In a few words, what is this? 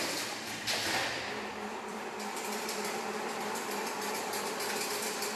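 fencing machine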